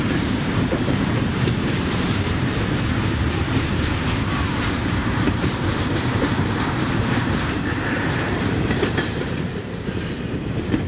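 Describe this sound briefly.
Double-stack intermodal freight train's container cars rolling past at speed: a steady, loud rumble of wheels on rail with clickety-clack over the joints.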